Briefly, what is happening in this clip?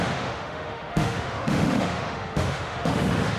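Daylight fireworks show.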